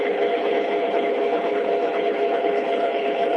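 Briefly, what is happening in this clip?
Lionel Southern Pacific diesel switcher model locomotive running along its track with a boxcar. It gives a steady mechanical drone with a few held tones over a hiss.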